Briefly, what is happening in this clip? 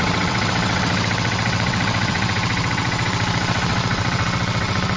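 The 359 cc, 8 hp Lombardini single-cylinder engine of a Valpadana tiller idles steadily in neutral.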